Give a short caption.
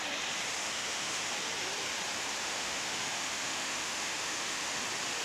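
Fast water rushing over a rock-slab waterfall: a steady, even rush of white water.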